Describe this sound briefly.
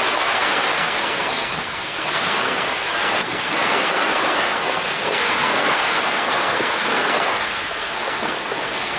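Small waves breaking and washing up a sand beach.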